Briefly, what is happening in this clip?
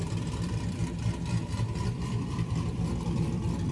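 2007 Chevrolet TrailBlazer SS's LS2 6.0-litre V8 idling with an uneven, choppy lope from its aftermarket PCMofNC Attitude V3 camshaft, exhaust cutouts open.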